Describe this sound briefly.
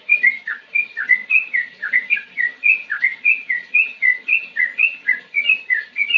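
Yellow-vented bulbul singing: a long, quick run of short chirping notes that rise and fall.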